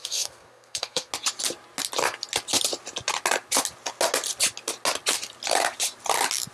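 Scissors cutting through a cardboard toy-package backing, a fast irregular run of snips and crackles that starts about half a second in.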